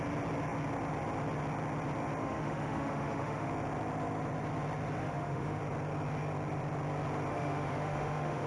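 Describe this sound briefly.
1972 Ski-Doo TNT 440's two-stroke twin engine running under way, loud and steady.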